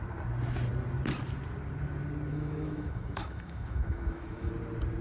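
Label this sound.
baseball pitch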